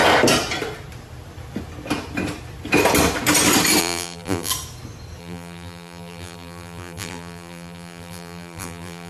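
Metal hand tools clattering and rattling in several bursts over the first four seconds, then a few light metallic clicks.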